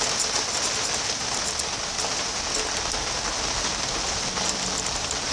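Steady hiss of background noise with faint, scattered light ticks as a small steel pick scrapes dirt out of a screw-head slot.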